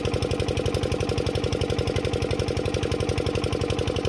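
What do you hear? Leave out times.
Stationary diesel engine of an irrigation pump set running steadily, with a fast even chugging beat.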